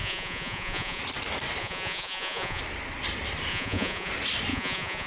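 Stiff printed cross-stitch fabric being unfolded and handled, rustling in a run of short bursts that are loudest about two seconds in, with a few lighter rustles after.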